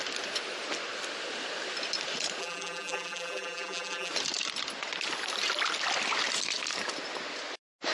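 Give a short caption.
Creek water running steadily.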